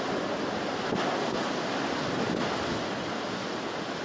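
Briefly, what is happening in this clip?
Strong wind blowing steadily through a snowstorm.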